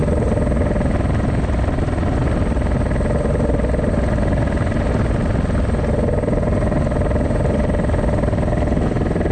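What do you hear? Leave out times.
Single-seat turbine-powered experimental helicopter in flight, heard from inside its cockpit: a steady, dense rotor rumble with steady engine tones over it and a thin, high whine.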